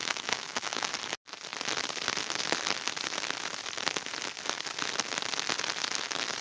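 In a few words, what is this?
rain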